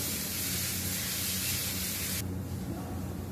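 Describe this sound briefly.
Steady hiss over a low steady hum.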